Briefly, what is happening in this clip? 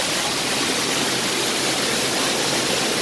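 Steady, even rushing noise like running water.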